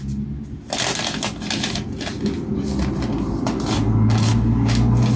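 Packaging being handled: rustling and crinkling with scattered light clicks. A low steady hum comes in about three and a half seconds in.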